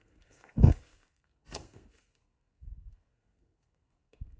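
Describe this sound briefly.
Glossy slime being kneaded, stretched and pressed by hands: wet crackling and popping clicks in bursts with short silent pauses, and a few low thuds as the slime is pressed down.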